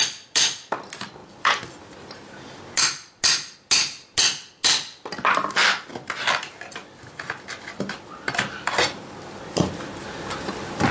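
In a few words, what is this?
hammer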